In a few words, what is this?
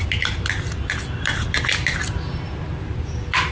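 spoon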